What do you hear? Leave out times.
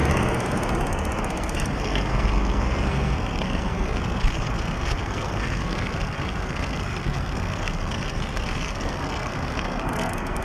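Mountain bike rolling over paved street, heard through a small action camera mounted low on the frame: continuous rumble and rattle of tyres and bike parts, with occasional sharp knocks from bumps.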